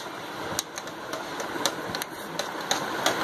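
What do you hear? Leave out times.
Metal knife scraping and tapping against a plastic tray as jelly cubes are pushed off it: a run of sharp, irregular clicks.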